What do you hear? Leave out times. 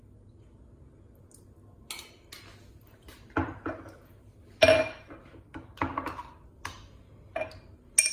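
Irregular clinks and knocks of kitchenware.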